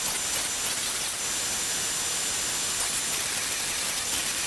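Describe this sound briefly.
Shapeoko XXL CNC router with a palm-router spindle, running at high speed as its bit cuts pockets into Baltic birch plywood: a steady high-pitched whine over a dense cutting hiss.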